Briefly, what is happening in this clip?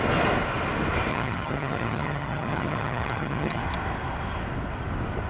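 Twin CFM56 turbofan engines of a Boeing 737 at takeoff thrust: a steady jet roar through the takeoff roll, rotation and initial climb.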